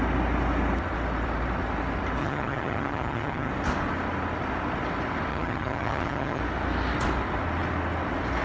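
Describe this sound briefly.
SUV engine running at low speed while towing a caravan, a steady low hum with a few light knocks.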